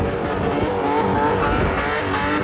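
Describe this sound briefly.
Nissan 4x4 drifting: the engine revs up and down hard over the continuous screech of sliding tyres.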